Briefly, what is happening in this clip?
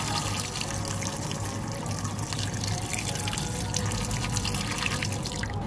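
A thin jet of water spraying steadily onto a toy tractor, splashing off its body and wheels.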